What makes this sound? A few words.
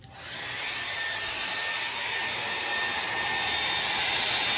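hair dryer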